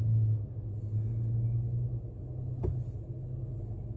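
Steady low rumble of a moving car heard from inside the cabin, with a single sharp click a little under three seconds in.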